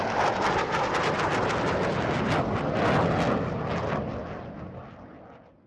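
Jet aircraft flying past: loud rushing jet noise with a crackling edge, fading away from about three seconds in.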